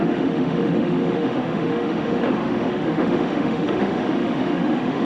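Tram running along its rails: a steady rolling rumble with a faint steady hum.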